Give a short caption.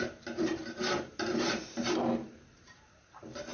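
Metal spatula scraping against a black pan in short, irregular strokes, loosening a thin flour pitha from the pan.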